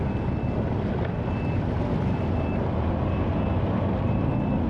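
Boat engine idling with a steady low rumble, and a short high beep repeating every second or so.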